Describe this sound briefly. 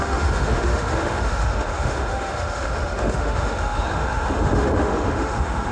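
Sur-Ron electric dirt bike riding at low speed.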